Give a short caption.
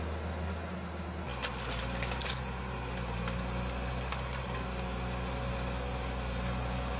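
Tigercat 1055 forwarder's diesel engine running steadily.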